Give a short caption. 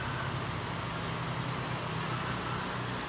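Roosters crowing again and again, with small birds chirping and a steady low hum underneath.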